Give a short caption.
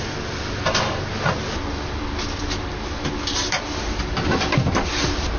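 Street ambience.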